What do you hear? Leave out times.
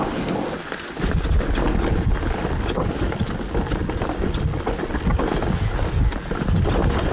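Mountain bike riding downhill on a dirt forest trail: wind rumbling on the camera microphone, tyres rolling over dirt and roots, and frequent clicks and knocks from the bike over bumps.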